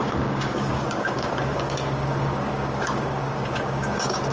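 Vertical milling machine running with a steady motor hum, with scattered sharp ticks and clicks over it, a cluster of louder clicks near the end. The motor is switched off at the very end and the hum cuts out.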